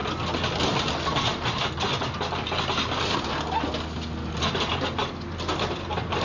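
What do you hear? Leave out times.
Heavy excavator's diesel engine running steadily while its attachment crunches and tears apart a car's metal body, with frequent irregular clanks and scrapes.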